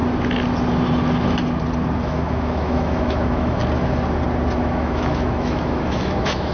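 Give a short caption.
1980 Detroit Diesel 6-71T, a turbocharged two-stroke inline-six diesel power unit, running steadily at an even speed, with a few short clicks over it.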